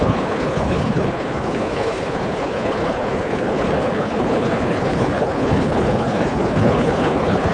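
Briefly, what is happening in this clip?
Ocean surf: breaking waves making a steady, continuous rush, with no single crash standing out.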